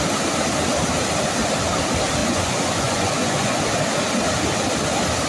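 Snoqualmie River rapids rushing over boulders: a steady, even rush of white water.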